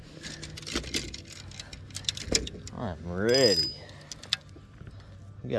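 Fishing rods and tackle being handled on a boat deck, with many sharp clicks and knocks over a steady low hum. A short voice sound rises and falls about three seconds in.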